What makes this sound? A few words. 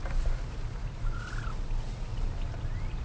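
ambience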